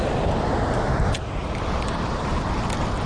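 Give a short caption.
Steady rush of turbulent water churning below a dam.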